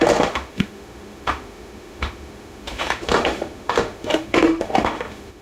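Cooked brown rice being scooped and portioned into containers: a utensil clicking, tapping and scraping against the containers in short irregular bursts, busiest in the second half.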